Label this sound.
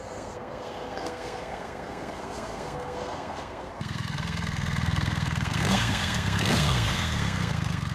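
motorcycle engine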